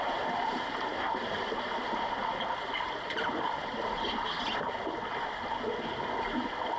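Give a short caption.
Pool water heard through an underwater microphone as underwater rugby players in fins swim and scramble around the goal.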